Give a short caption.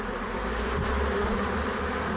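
A swarm of honey bees clustered on a wall, many bees buzzing at once in a steady, dense hum.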